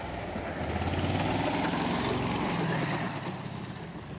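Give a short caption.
Jeep CJ engine working under load as it drives a front snowplow blade through snow, with the rush of thrown snow.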